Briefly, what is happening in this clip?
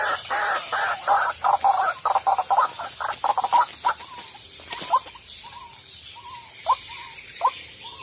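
White-breasted waterhens calling.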